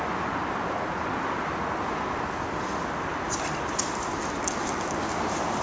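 A dog's claws ticking on a bare concrete floor as it moves off, a scatter of sharp clicks starting a little past halfway, over a steady background hiss.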